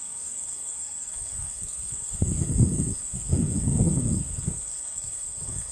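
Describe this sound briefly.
Steady chorus of singing insects: a continuous high buzz with an evenly pulsing trill above it.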